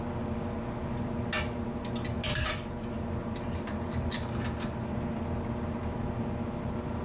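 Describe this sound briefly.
Pint glass canning jars of peaches being lifted out of a water-bath canner with a wire jar lifter and set down on the counter: scattered clinks and knocks of metal on glass.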